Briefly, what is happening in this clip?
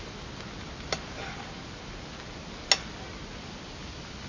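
Noodles and vegetables frying in a pan over a charcoal fire.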